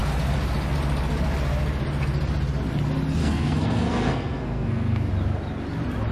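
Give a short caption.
Street traffic with a vehicle engine running steadily close by, a low even hum.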